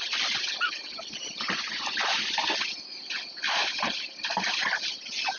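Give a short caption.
Water splashing and sloshing in a swimming pool as swimmers move through it, in uneven surges.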